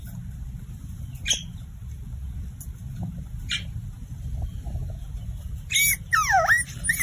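Young puppies squeaking: a couple of brief high squeaks, then near the end a burst of whimpering whines that swoop down in pitch and back up.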